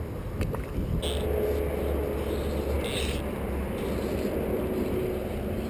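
Wind buffeting the camera microphone, a steady low rumble that swells about a second in. Two brief hissing swishes, about two seconds apart, come from the fly line being cast.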